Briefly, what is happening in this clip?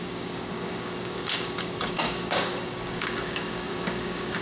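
Metal clanks and clicks of a stainless-steel lab oven's doors being shut and latched.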